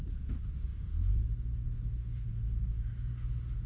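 Wind rumbling on the camera's microphone, a low buffeting that grows stronger about a second in and holds. A faint thin whistle-like tone appears near the end.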